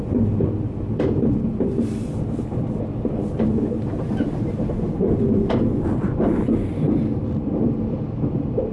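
Running noise heard inside an E257 series electric train: a steady hum broken by sharp clacks and knocks from the wheels on the track, at irregular intervals.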